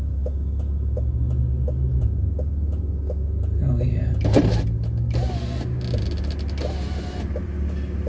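BMW E36 320i's straight-six engine running low and steady at idle, heard from inside the cabin, with a faint regular ticking about two or three times a second. Near the end it cuts abruptly to loud TV-static hiss with a steady beep.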